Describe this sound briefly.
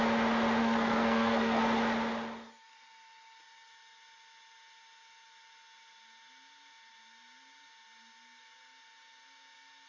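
Hot-air popcorn popper running steadily with green coffee beans in its roasting chamber, its fan giving a loud whir over a steady hum.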